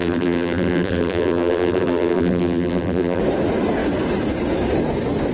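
ED9E electric multiple unit pulling into the station platform, its cars rolling past with a steady rumble of wheels on rail and a few clicks about half a second in.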